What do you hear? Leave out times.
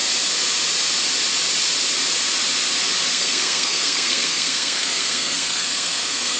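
Hypertherm Powermax 600 air plasma cutter cutting a round hole through quarter-inch steel plate: a loud, steady hiss of the torch's arc and air stream that runs without a break.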